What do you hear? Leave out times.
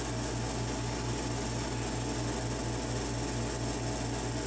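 A steady low mechanical hum with a fast, even pulse, like a small motor or fan running.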